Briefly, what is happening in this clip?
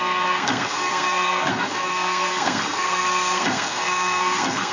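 YHM CF-330 CNC spring coiling machine forming 3.2 mm wire into compression springs at 60 a minute.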